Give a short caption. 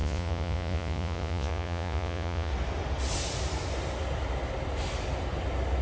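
Diesel-electric locomotive idling with a loud, steady low rumble.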